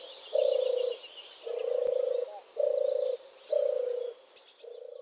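A frog croaking: six buzzy, pulsed croaks of about half a second each, roughly one a second, with faint bird chirps behind.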